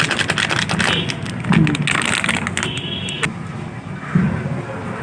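Flour poured onto chopped coriander leaves: a rapid, dense crackling patter that thins out about a second in, followed by a few scattered rustles and clicks, stopping about three and a half seconds in.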